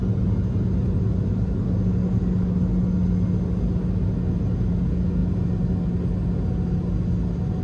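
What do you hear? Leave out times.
Boeing 717-200 cabin noise heard from a rear window seat beside its aft-mounted Rolls-Royce BR715 turbofan on approach: a steady rushing engine hum.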